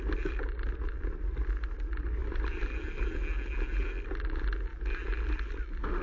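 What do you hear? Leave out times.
Mountain bike riding down a rough gravel trail: tyre rumble and rattling knocks from the bike over stones, with wind buffeting the camera microphone.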